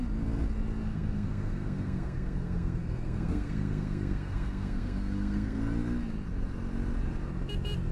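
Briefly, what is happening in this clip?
Triumph Speed 400's single-cylinder engine heard from the rider's seat while riding.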